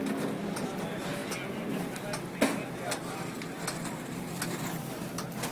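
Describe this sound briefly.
Voices and chatter of people around the cars, over a steady low hum.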